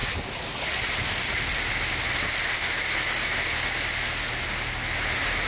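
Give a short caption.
Heavy hail mixed with rain pelting down, a loud, dense, steady noise.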